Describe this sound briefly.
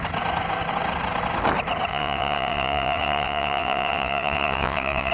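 RC car's motor, heard from on board: a few clicks.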